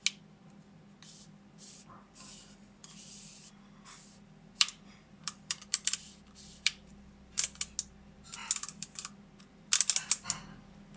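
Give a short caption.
Aperture ring of a Nikon Micro-Nikkor-P Auto 55mm f/3.5 lens turned by hand, clicking through its f-stop detents in short irregular runs of sharp clicks. Softer scraping of fingers on the lens barrel comes between them.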